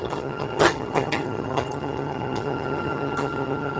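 Travel trailer's electric slide-out mechanism running as the dinette slide room extends: a steady motor hum that grows slightly louder, with a few clicks and knocks from the mechanism.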